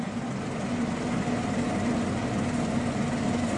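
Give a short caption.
MaK 450C diesel shunting locomotive's engine running at low revs with a steady, even throb.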